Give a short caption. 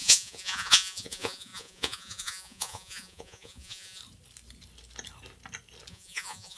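Close-miked biting and chewing of wafer flying-saucer candies (space candy).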